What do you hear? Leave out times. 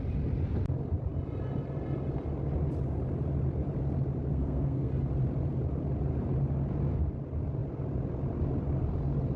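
Vehicle horns giving several short toots.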